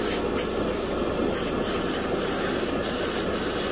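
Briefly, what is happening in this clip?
An airbrush spraying paint, with a steady hiss of compressed air and a steady lower rush beneath it. The high end of the hiss breaks off briefly several times.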